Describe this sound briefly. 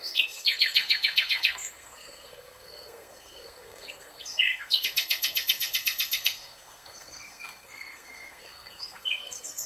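Songbirds singing.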